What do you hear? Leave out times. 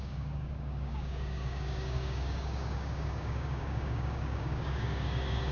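XCMG XE210 crawler excavator's diesel engine running steadily under load, with a run of sharp clanks from its steel tracks as it travels.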